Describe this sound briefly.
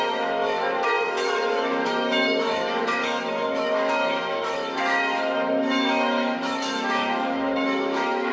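Festive peal (distesa) of the five largest bronze bells of a nine-bell De Poli peal in F, swung by electric motors in the Italian full-swing (a slancio) style. The strokes overlap continuously.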